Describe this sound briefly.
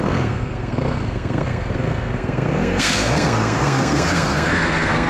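Dirt bike racing heard on a helmet camera: a motorcycle engine runs steadily under wind and track noise.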